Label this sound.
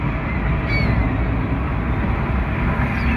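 gull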